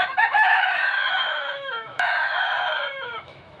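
A rooster crowing loudly twice, each long call ending in a falling note, with a sharp click between the two crows.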